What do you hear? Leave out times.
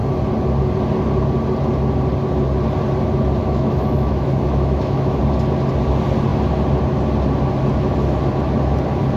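Cabin noise inside a Heuliez GX127 diesel city bus on the move: a steady engine drone with road rumble.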